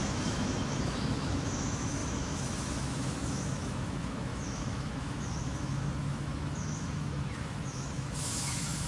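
Outdoor ambience: a bird repeats a short high chirp about once a second over steady low background noise. A brief high hiss comes near the end.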